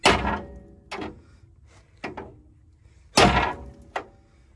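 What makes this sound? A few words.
hammer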